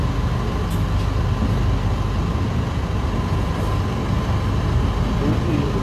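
Steady low rumble of an idling vehicle engine, with a few faint clicks and knocks.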